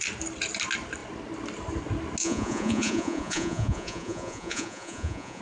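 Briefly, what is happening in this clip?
Plastic fidget spinners handled and knocked against each other while being stacked: scattered small clicks and taps.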